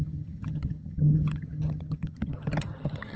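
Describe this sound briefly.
Phone microphone under seawater: muffled low rumbling with many small clicks of moving water.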